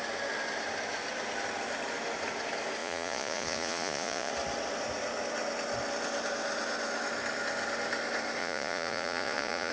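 Tsunami sound decoders in a lash-up of HO-scale GP9 model diesel locomotives playing a steady engine hum through their small speakers, each engine pitched a little differently. A few sharp clicks come through it.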